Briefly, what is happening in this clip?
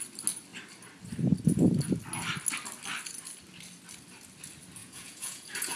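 Dogs playing rough.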